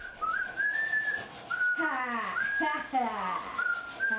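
A child whistling a short tune in quick high notes, joined about halfway by several sliding voice sounds that fall in pitch.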